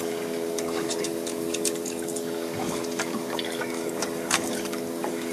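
Boat engine idling steadily, with small splashes and water lapping and ticking against the hull.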